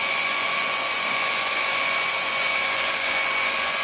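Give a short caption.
Handheld electric belt sander running steadily with a high motor whine while sanding a chamfer along the edge of a wooden board.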